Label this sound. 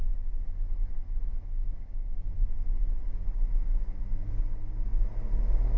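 aircraft engine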